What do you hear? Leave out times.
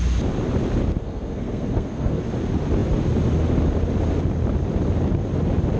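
Jet ski engine running at speed.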